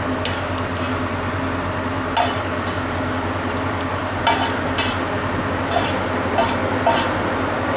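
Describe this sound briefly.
Chopsticks scraping and clicking against a frying pan as stir-fried food is pushed out onto a plate: irregular sharp clicks over a steady low hum.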